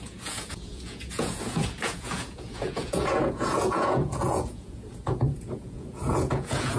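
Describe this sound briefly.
Fabric rustling and rubbing as it is handled and spread on a table, with scattered light taps and knocks.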